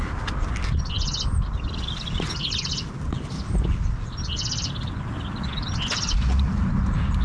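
A songbird singing short trilled phrases, repeated every second or two, over a low rumble, with a few sharp knocks near the start.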